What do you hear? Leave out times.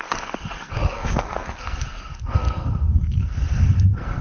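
Boots crunching and scuffing on loose rock and gravel while stepping along a steep slope.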